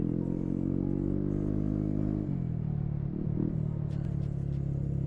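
TVS Ntorq 125 scooter's single-cylinder four-stroke engine running loud through an Akrapovic exhaust with its dB killer removed. The pitch climbs for about two and a half seconds, falls away sharply as the throttle closes, blips once briefly, then holds steady.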